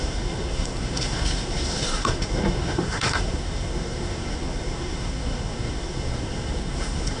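Paper and tape being handled on a desk: faint rustling, then two sharp knocks about two and three seconds in, over a steady low hiss.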